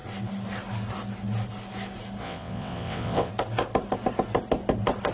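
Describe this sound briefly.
Timber screed board tapped rapidly on a freshly poured concrete slab.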